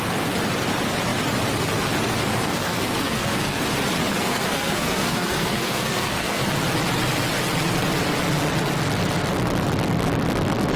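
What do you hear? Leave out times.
Blue Origin New Shepard rocket's BE-3 engine at liftoff, a loud, dense, steady rushing roar.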